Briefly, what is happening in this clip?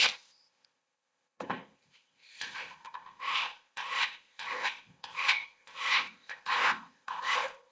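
DeWalt cordless drill boring holes through a thin metal strap: a few short bursts.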